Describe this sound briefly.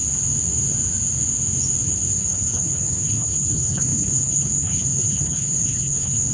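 Steady, high-pitched insect chorus of crickets or similar shrilling insects, unbroken throughout, over a low background rumble.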